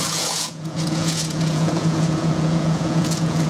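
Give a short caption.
A steady machine hum of kitchen equipment, with crackling rustles of paper sheets handled in spurts as blocks of raw tuna are wrapped.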